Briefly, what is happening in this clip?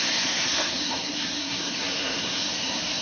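Tool changer of a Morbidelli router converted to CNC, running an automatic tool-change cycle.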